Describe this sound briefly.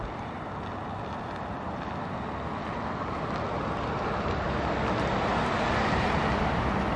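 Rushing noise of a vehicle passing, growing gradually louder.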